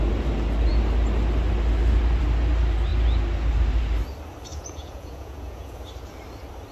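Outdoor forest ambience: a low rumbling hiss that stops abruptly about three and a half seconds in, leaving quieter background with short, faint bird chirps.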